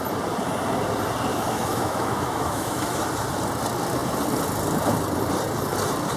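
Twin turboprop engines of a Beechcraft King Air B200GT on final approach to land: a steady drone that holds even throughout.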